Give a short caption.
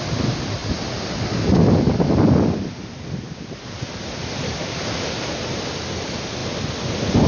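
Loud, steady rush of a mountain stream's falling water.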